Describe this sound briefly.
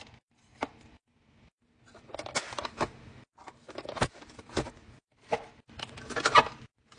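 Packaged snack cups being set into clear plastic organizer bins.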